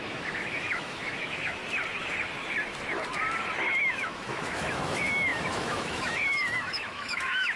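A cormorant colony calling: many short, overlapping calls, a clamour that keeps up throughout, over the steady wash of surf breaking on the rocks.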